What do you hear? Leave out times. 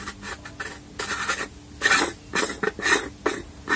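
Clear plastic housing of a submersible LED puck light handled in gloved hands.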